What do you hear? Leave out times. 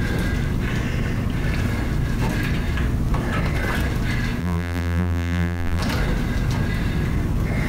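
A man breathing hard, with short forceful breaths through the nose, as he works through squat upright rows with gallon jugs. Under it is a faint steady room hum.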